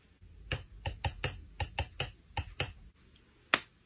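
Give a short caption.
Palette knife clicking and tapping against the palette while picking up and working paint.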